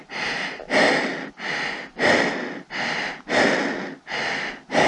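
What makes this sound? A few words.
breathing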